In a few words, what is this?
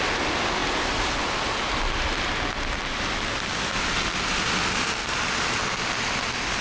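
jet airliner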